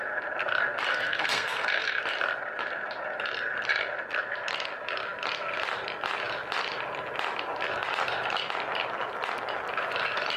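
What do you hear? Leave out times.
Many wooden balls rolling and clacking together around a wooden funnel bowl and along wooden block track, a dense continuous rattle of rolling and knocking wood.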